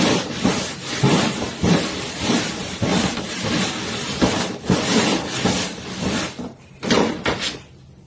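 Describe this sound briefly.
Paper cups being slid and tapped about on a cardboard box top for a shell game: a few separate taps.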